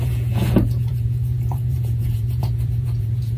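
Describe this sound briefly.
Husky puppy panting and shifting about on bedding.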